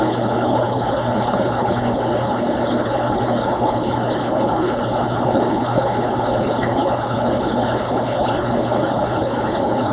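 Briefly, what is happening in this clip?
Saltwater aquarium pump running: a steady low hum with an even wash of water noise.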